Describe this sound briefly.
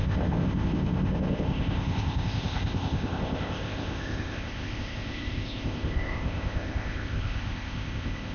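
Boeing CH-47 Chinook tandem-rotor helicopter flying overhead.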